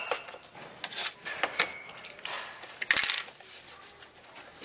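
Trading card box being opened by hand: cardboard and plastic wrapping rustling and clicking, with a short scratchy rip about three seconds in.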